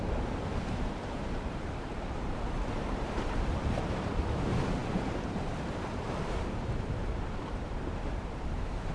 Funchal, hotel district, pier - wave punch
strong waves pushed into a corner, slamming into a concrete wall and rising a few meters above the pier.
9 May 2015, 11:22